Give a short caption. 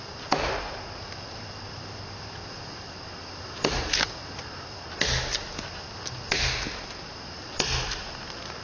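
Bark River Jonburnaxe chopping knife chopping into a dead pine log.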